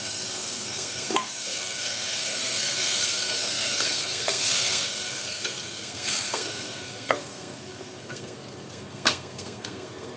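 Tomato-and-herb masala with a ladle of yogurt just added, sizzling in a pressure cooker as it is stirred with a wooden spatula. The spatula knocks against the side of the pot now and then.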